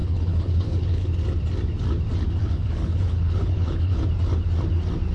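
Chevrolet TrailBlazer SS's LS V8 idling with a deep, steady exhaust rumble.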